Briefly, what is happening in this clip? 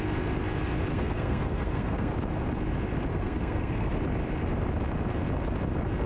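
Honda BF60 four-stroke outboard running steadily at high speed with the boat planing, over the rush of water along the hull. Wind buffets the microphone.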